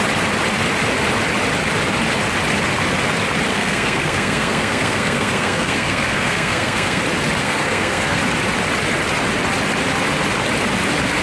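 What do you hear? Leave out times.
Water jets of an indoor decorative fountain splashing back into its basin.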